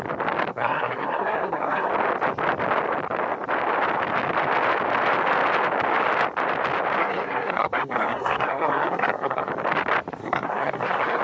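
Steady rushing noise of wind on the microphone.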